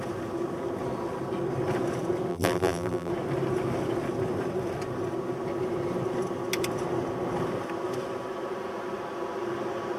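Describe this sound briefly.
Car cabin noise while driving on a highway: a steady engine drone with tyre and road noise.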